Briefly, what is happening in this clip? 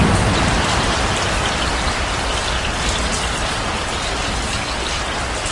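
Steady rain falling.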